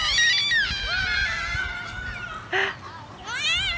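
Children calling out from a distance in long, high, wavering cries, with a short cry a little after the middle and a rising cry near the end. A low rumble of wind on the microphone runs underneath.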